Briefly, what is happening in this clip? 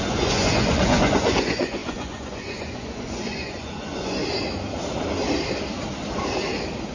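Double-stack intermodal well cars of a freight train rolling past at close range: a steady rumble of steel wheels on rail with a repeating clickety-clack as the wheelsets pass over the rail joints.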